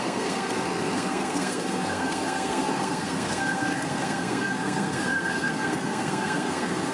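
LFQ film slitting and rewinding machine running at speed, its rollers and shafts turning with a loud, steady mechanical noise and a faint steady high whine.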